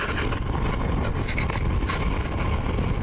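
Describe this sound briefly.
Strong wind buffeting the microphone: a loud, ragged low rumble with a hiss over it.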